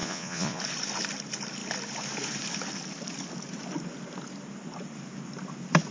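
Wind and water lapping around an aluminium fishing boat, with a few short knocks as a walleye is netted and swung aboard. The sharpest knock comes about six seconds in.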